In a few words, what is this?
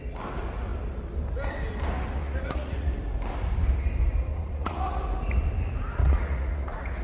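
badminton rally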